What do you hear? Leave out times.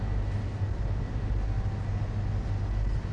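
Steady low rumble of supermarket background noise, with a faint steady hum above it.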